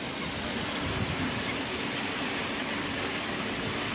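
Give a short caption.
Waterbirds on a lake calling faintly: a few short calls over a steady rushing hiss of outdoor air.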